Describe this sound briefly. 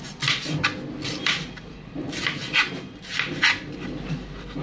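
Knife slicing a yellow bell pepper and striking a plastic cutting board.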